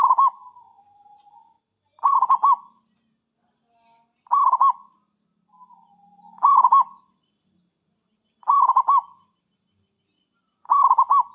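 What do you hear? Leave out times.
Zebra dove (perkutut) cooing.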